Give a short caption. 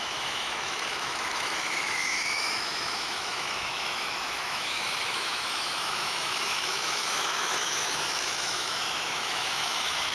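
Radio-controlled 1:10-scale cars driving laps of an asphalt track: a high motor whine that rises and falls as the cars pass, over a steady hiss.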